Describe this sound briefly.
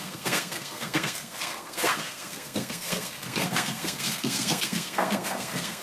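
Adult Labradoodle and puppies scuffling and playing in shredded-paper bedding: an irregular run of short rustles and scrapes from paws and bodies moving through the paper.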